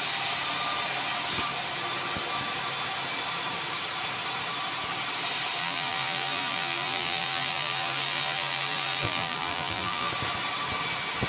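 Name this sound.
band saw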